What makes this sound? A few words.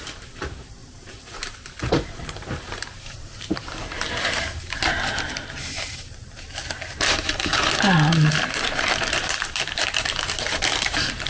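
plastic bag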